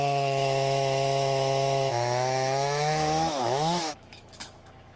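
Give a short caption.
Gas chainsaw revved in quick blips.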